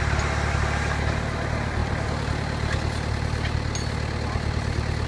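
A 4x4 vehicle's engine idling, a steady low drone.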